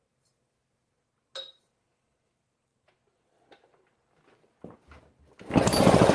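Rope pull-start of a 1951 Homelite generator's two-cycle engine on full choke. A sharp click and a few small knocks come first, then near the end a loud burst of rapid cranking as the rope is yanked. The engine gives a hint of firing but does not catch.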